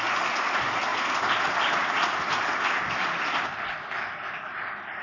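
Audience applauding, many hands clapping together, steady for about four seconds and then dying away.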